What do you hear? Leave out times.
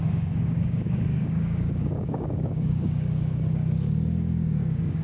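Race car's engine idling loud and steady, stepping up suddenly in loudness a moment in, its pitch wavering a little now and then.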